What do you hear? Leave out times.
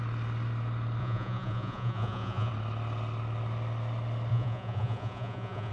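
Case IH Magnum 7240's six-cylinder diesel engine working under load, pulling a big square baler.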